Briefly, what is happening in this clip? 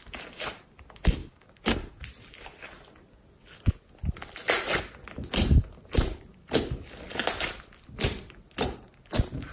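Hands kneading, squeezing and stretching thick glossy slime, making irregular sticky crackles, clicks and pops, with two short pauses.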